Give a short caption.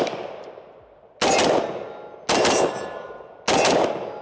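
A Daniel Defense M4A1 RIII 14.5-inch AR-15 in 5.56 NATO, unsuppressed and without a muzzle brake, fired semi-automatically in rapid double taps.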